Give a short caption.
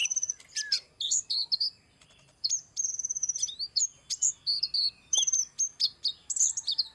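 Combined bird-lure (suara pikat) recording of many small songbirds calling at once.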